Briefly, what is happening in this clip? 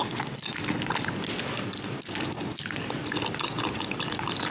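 Close-miked chewing of fried fish: soft wet chewing with many irregular sharp mouth clicks and smacks.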